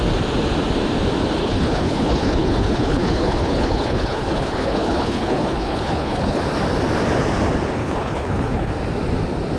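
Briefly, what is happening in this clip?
Ocean surf breaking and washing up the shore at close range: a steady rush of water with a deep rumble underneath.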